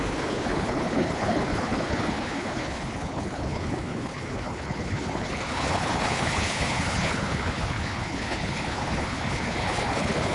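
Sea waves and wind: an even rushing that swells about five and a half seconds in.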